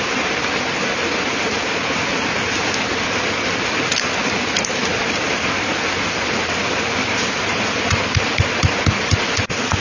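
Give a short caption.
A steady rushing hiss with scattered sharp crackles.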